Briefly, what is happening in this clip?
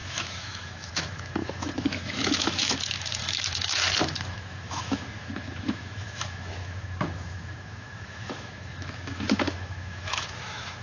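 Plastic food packaging crinkling and rustling as groceries are taken out of a cooler and set on a wooden picnic table, with scattered knocks and clunks of items being put down.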